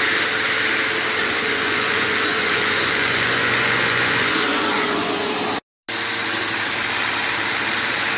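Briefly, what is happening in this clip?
LEGO inline-six vacuum engine running flat out on suction fed straight to its intake with no throttle: a steady rush of air and a constant whine from the vacuum.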